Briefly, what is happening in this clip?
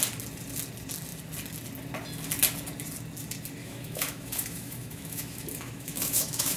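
Plastic wrapping on a small gift box crinkling and tearing as hands peel it open, in short irregular crackles with a few louder clusters, over a faint steady room hum.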